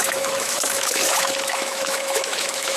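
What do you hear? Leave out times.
Sea water sloshing and splashing against an inflatable kayak's hull, with short knocks and splashes as a small mackerel is lifted from the water and handled, over a steady whine.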